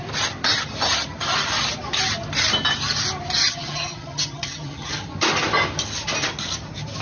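Steel moulding flasks and a sand core being handled by hand: repeated short scrapes, rubs and knocks of metal on sand and metal, the loudest about five seconds in, over a steady low hum.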